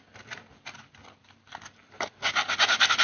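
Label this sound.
sandpaper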